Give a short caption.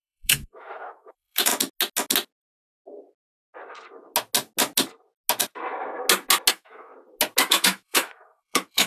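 Small magnetic balls clicking sharply as they snap together, singly and in quick runs of two to four, with a few short scraping noises between the clicks.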